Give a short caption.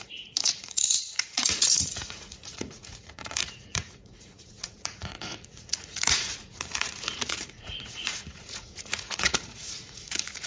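Clear plastic shrink wrap being torn and peeled off a vinyl record jacket.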